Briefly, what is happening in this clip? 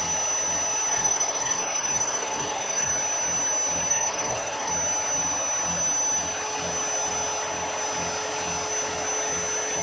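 Iskra power drill running free with an empty chuck.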